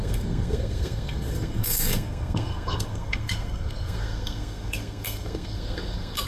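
Metal spoon and fork clinking now and then against a ceramic soup bowl while eating, with a short, louder slurp about two seconds in.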